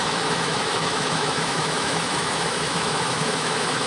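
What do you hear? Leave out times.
Small creek cascading down a sloping rock slab: a steady rush of falling water.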